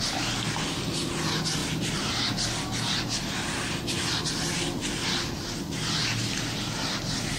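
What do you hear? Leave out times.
Whiteboard being wiped clean.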